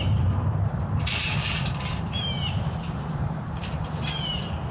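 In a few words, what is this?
bird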